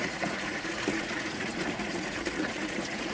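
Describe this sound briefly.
Rainwater being poured from a plastic jug into a plastic bucket.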